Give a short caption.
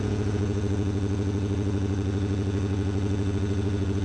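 Sport bike engine idling steadily with an even, pulsing throb.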